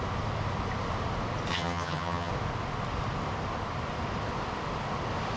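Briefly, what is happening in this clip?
Steady rush of a fast-flowing, flooded river.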